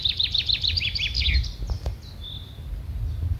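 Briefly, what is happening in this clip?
Songbirds singing.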